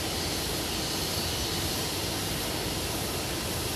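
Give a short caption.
Forest waterfall: a steady, even rush of falling water.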